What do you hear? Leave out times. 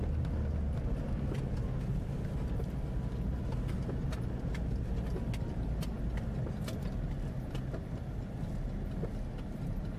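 Cabin noise inside an Isuzu Trooper 4x4 driving along a rough grassy track: a loud, steady low engine and tyre rumble with scattered sharp knocks as it bumps over the ground.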